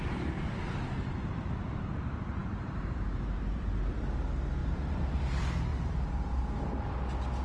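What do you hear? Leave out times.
Road traffic passing close by: diesel container trucks and cars going past, with a steady low engine drone and tyre noise.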